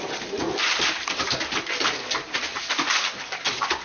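Great Dane puppies making low, short play vocalizations, with the rustle and scratch of paws on newspaper.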